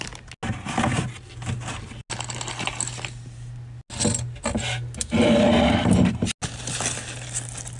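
Nail supplies being handled by hand: plastic wrapping crinkling, wooden sticks clattering together and nail files rustling in plastic bags, over a low steady hum. The sound cuts out abruptly several times between short clips, and the handling is loudest about five and a half seconds in.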